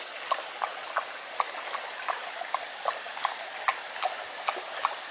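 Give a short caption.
Dog lapping water from a shallow creek.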